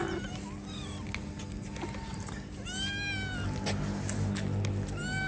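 Hungry stray cats meowing several times, short arched meows, the clearest about two and a half seconds in and another near the end.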